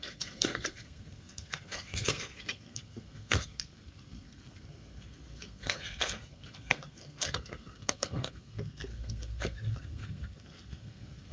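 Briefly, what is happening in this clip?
Rustling of a fabric doll dress and light clicks of a plastic fashion doll being handled as the dress is pulled onto it, in irregular bursts with short pauses.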